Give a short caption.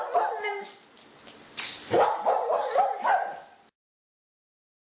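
A dog barking and yipping in about five short bursts of several barks each.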